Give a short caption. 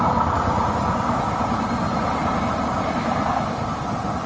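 EMD WDG4D diesel locomotive and its passenger express passing at speed.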